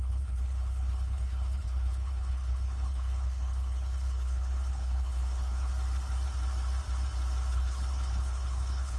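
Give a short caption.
2001 Dodge Viper GTS ACR's 8.0-litre V10 idling steadily, with a deep, even rumble.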